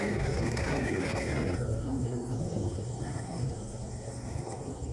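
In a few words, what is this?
fishing reel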